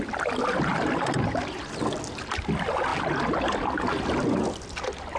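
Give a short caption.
Canoe paddle blade pulling through lake water, heard with the microphone under the surface: muffled rushing and bubbling water full of small clicks, swelling with a few stronger surges.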